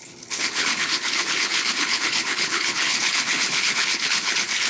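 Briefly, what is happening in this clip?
Jiffy Pop foil pan being shaken back and forth over an electric stove coil: a fast scraping rattle of the pan on the burner and the kernels inside.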